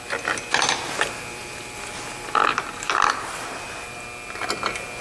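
Metal bolts clinking and rattling as they are set loosely by hand into the new water pump's mounting holes: a few short clicks about a second in, a louder pair around three seconds in, and a faint one near the end.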